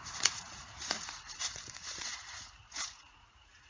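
Footsteps on dry leaf litter, about five steps roughly half a second apart, with a low rumble underneath.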